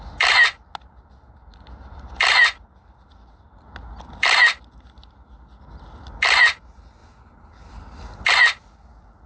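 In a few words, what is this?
camera shutter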